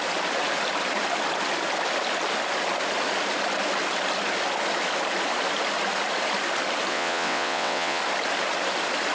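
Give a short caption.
Steady sound of running stream water, an even wash with no rhythm or change throughout.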